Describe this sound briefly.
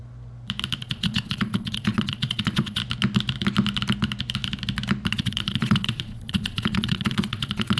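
Fast, continuous typing on a GrayStudio Think6.5 V2 LE custom mechanical keyboard built with U4T tactile switches lubed Gazzew-style with 3204, a POM plate, Durock V2 stabilizers, silicone case foam without PCB foam, and GMK Cafe keycaps.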